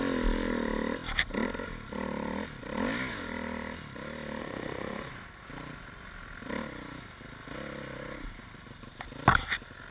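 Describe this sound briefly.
Husqvarna TE 250 enduro motorcycle engine revving up and down in repeated swells as it is ridden through snow.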